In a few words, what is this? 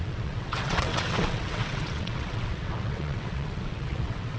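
water splashing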